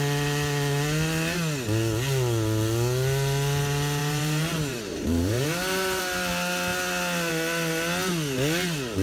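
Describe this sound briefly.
Chainsaw cutting into the base of a mesquite trunk at full throttle, its engine pitch sagging for long stretches as the chain bites into the wood and climbing back as it eases. Several times the throttle drops for a moment and the engine revs straight back up.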